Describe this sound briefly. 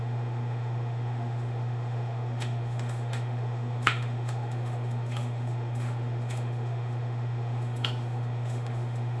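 Close-up eating sounds of king crab: wet chewing and lip smacks with scattered sharp clicks from handling the crab and its shell.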